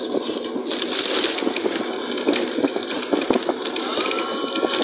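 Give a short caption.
Inside a moving bus: steady road noise with constant rattling and clicking from the body and fittings.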